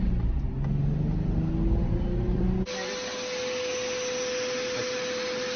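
Nissan 350Z's V6 engine accelerating, heard from inside the cabin, its pitch rising, dipping, then climbing again. It cuts off abruptly about two and a half seconds in and gives way to a small shop vacuum running steadily with a high whine.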